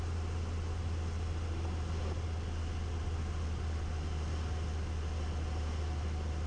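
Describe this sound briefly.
A Cessna 180's six-cylinder Continental O-470 engine and propeller holding a steady low drone during a short approach to landing.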